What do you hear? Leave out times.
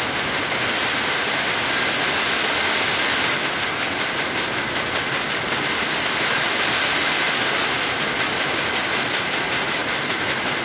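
Bandsaw running with its blade cutting through a thick block of wood: a steady, even rushing noise with a faint high whine in it.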